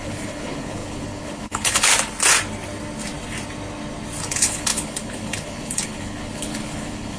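A scored pomegranate torn open by hand, the rind crackling and splitting in a few quick tears about one and a half seconds in, then lighter crackles as the sections are pulled further apart.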